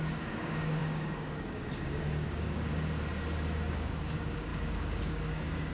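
Airport apron bus idling with its doors open, a steady low engine hum, with a few light knocks as wheeled suitcases are taken off.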